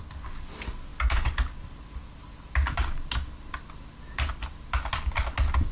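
Computer keyboard being typed on in short bursts of keystrokes, with pauses between the groups.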